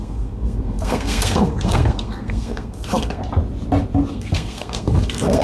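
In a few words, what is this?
dog chewing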